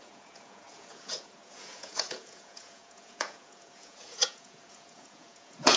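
Foam packing peanuts and a small cardboard product box handled by hand: five short scratchy rustles a second or so apart, the loudest near the end with a dull low knock in it.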